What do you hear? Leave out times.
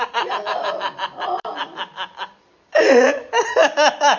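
A man laughing hard.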